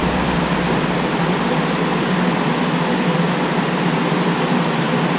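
Steady machine hum with a constant hiss, unchanging throughout and with no knocks or impacts.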